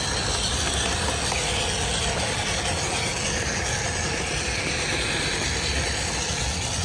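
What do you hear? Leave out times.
Small electric hobby-grade RC car running, its motor and gears whining up and down with the throttle while the tyres scrabble through snow and grass.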